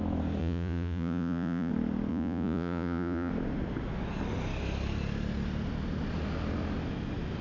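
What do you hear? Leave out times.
City street traffic heard from a moving bicycle, with steady road and wind rumble and cars and motorcycles running nearby.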